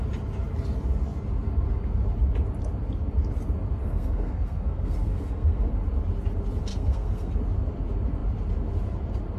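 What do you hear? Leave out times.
Tohoku Shinkansen bullet train running, heard from inside the passenger cabin as a steady low rumble.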